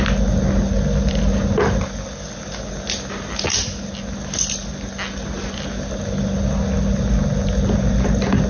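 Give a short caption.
Small makeup items handled close to the microphone: about five sharp clicks and taps over a low steady hum.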